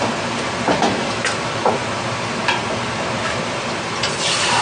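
A wooden spoon stirring minced meat and potatoes in a steel pot, with a handful of light knocks of the spoon against the pot in the first three seconds. A steady hiss from the pot sets in near the end.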